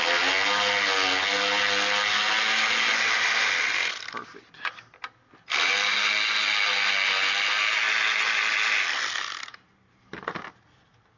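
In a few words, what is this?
cordless ratchet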